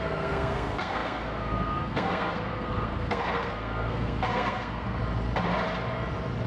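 Pile driver on a construction site striking at a steady pace, about one blow a second, over the steady low rumble of heavy machinery engines.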